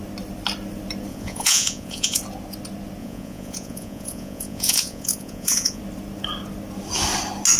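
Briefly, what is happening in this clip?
Metal tweezers and fingertips clicking and tapping on an open smartphone's circuit board and frame: scattered sharp little clicks, some in quick runs, over a faint steady hum.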